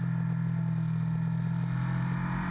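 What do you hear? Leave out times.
Racing motorcycle engine running hard at high revs, recorded from a camera mounted on the bike, with wind rush.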